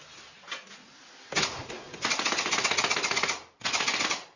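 Nail gun firing into wooden trim: a single shot, then a rapid run of many shots lasting over a second, then a shorter rapid burst.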